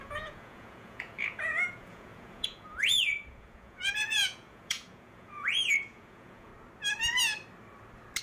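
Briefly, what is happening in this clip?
Caged ring-necked parakeet whistling and calling: three loud whistles that sweep up and fall back, with short, several-pitched squawky calls in between.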